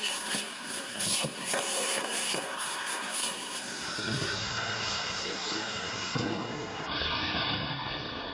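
Radio-controlled Bigfoot monster truck clattering with sharp knocks as it is handled and set back on its wheels. About four seconds in, its electric motor and gears whine steadily as it drives off across the concrete floor.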